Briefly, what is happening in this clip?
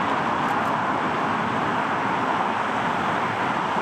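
Airbus A380's four jet engines running at low taxi power as the airliner rolls slowly along the runway, giving a steady, even rush of engine noise.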